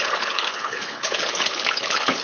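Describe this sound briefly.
An egg frying in a generous layer of hot oil in a frying pan, almost deep-fried: a steady sizzling hiss from the moment it goes in.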